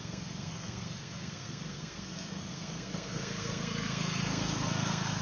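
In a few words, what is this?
motor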